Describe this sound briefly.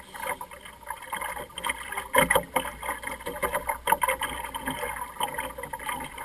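Small sailing dinghy under way: water sloshing and splashing against the hull, with scattered light knocks.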